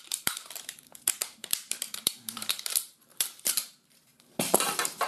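The plastic and sheet-metal parts of a dead DVD player being pried and snapped apart by hand: a run of sharp cracks, clicks and rattles, with a dense burst of cracking near the end.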